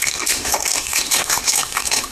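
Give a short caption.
Close-miked chewing with wet lip smacking and tongue clicks, a dense run of small irregular mouth noises, as a mukbang host eats crawfish and ramen noodles.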